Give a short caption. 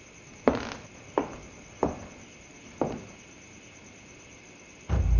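Five sharp knocks at irregular intervals, each with a short echoing tail, over a faint steady high whine.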